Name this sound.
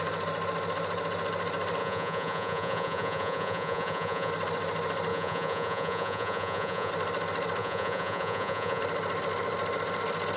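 overlock machine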